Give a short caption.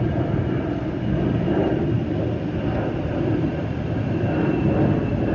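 Airbus A320's twin CFM56 turbofans at climb power after takeoff from Don Mueang, heard from the ground as the jet passes overhead: a steady dense roar that builds in loudness, with a faint high whine slowly falling in pitch.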